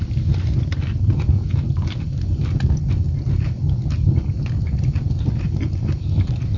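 Wood fire burning in an open fireplace: irregular crackles and pops over a steady low rumble.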